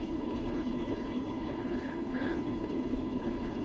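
Steady background hum of a shop, with a few thin high-pitched tones held over it.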